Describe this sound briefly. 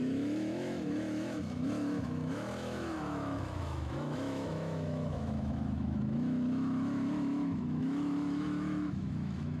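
Off-road race vehicle engines revving hard and dropping back again and again.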